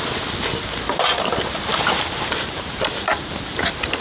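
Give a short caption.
A metal spoon clinking and scraping against an aluminium mess tin of soup, with slurps of the soup.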